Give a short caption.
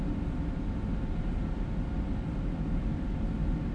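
Steady low rumble and hum of a large enclosed hall, with a few faint steady tones above it and no distinct events.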